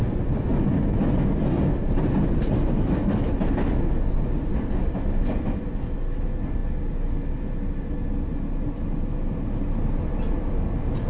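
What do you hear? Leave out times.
Nagoya Municipal Subway 3000 series train running on the Tsurumai Line.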